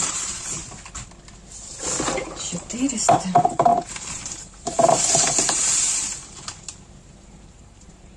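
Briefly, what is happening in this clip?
Salt pouring in several hissing spells from a bag into a plastic measuring jug, measured out for cheese brine.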